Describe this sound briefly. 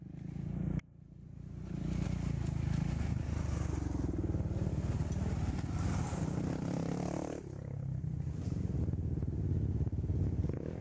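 Motorcycle engines running on a dirt road, a steady low rumble.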